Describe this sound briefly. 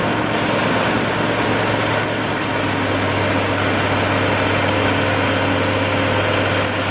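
Diesel engines of a road roller and a Komatsu motor grader running, a steady engine drone whose pitch steps up and down a few times.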